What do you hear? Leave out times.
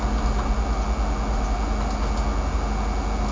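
Steady background hum and hiss of the recording setup: a constant low electrical drone with a faint high whine over a fan-like noise, and a few faint clicks.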